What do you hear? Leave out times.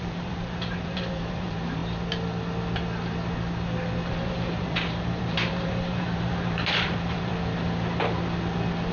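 Paintbrush working wet paint on watercolor paper.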